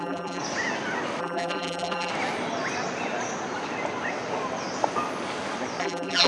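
Forest ambience: scattered short bird chirps and whistles over a steady hiss. Near the end a loud, high call rings out, a quick run of falling squeals.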